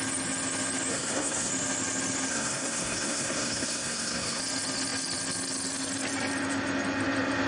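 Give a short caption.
Metal lathe taking a cut across a large disc at a heavier feed and depth of cut, cutting steadily without chatter.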